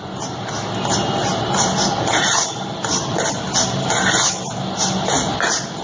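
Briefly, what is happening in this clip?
Metal spoon scraping and clinking against a stainless steel mixing bowl as butter is worked into desiccated coconut and powdered sugar, in many short strokes.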